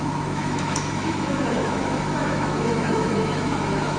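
Semi-automatic auger powder filling machine running with a steady electrical hum, and a light click about a second in.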